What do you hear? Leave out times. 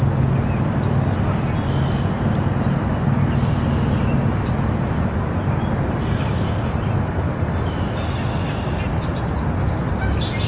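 Small birds chirping now and then over a steady outdoor background noise.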